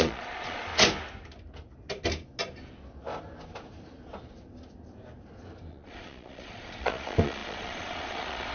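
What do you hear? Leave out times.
Scattered metallic clicks, taps and knocks of hand tools and fittings on a Lockwood door closer being fitted to a door, over a low steady hum.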